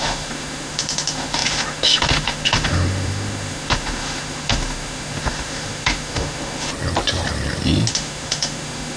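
Computer keyboard and mouse clicks: irregular taps of keys and buttons, with three sharper clicks standing out.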